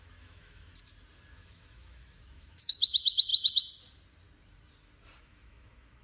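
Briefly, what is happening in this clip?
European goldfinch singing.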